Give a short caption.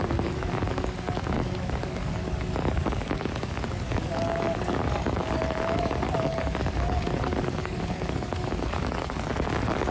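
Heavy rain falls on leaves, bamboo and a concrete path.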